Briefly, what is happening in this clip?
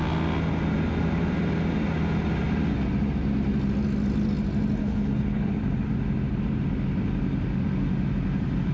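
Sport motorcycle engine idling steadily, heard close up from the bike itself.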